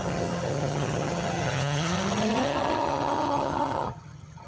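Electric motors of a 3D-printed RC jet boat spinning up its water-jet impellers: a whine that climbs in pitch after about a second and a half and then holds, over the rushing hiss of the jet spray. It stops suddenly about four seconds in.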